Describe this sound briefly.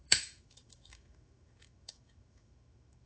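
Metal clicks of jewelry pliers working a fork tine.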